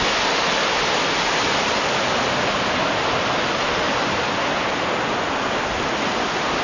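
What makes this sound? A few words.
waterfall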